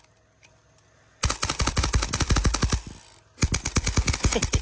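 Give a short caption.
Homemade air-powered airsoft replica of a paintball marker, with a Polar Star engine, firing BBs in rapid strings of shots.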